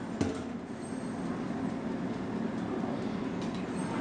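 A steady low mechanical rumble, like a running kitchen appliance, with a single knock about half a second in and a few faint clicks later.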